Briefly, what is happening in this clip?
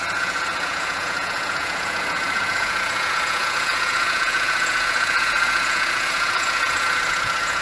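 Ford Streetka's 1.6 four-cylinder petrol engine idling steadily under the open bonnet, with a steady high-pitched whine over the engine note.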